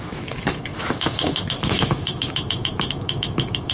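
Rapid light clicking of fingers on the top of an aluminium drink can, about five sharp clicks a second, starting about a second in.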